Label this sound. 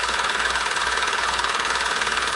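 film projector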